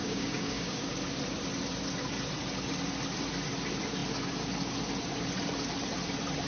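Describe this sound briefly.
Steady rush of moving water with a constant low hum, the running circulation of a saltwater aquarium system.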